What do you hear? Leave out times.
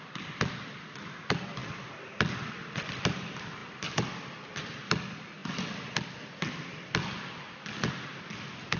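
Basketball dribbled on a hardwood gym floor.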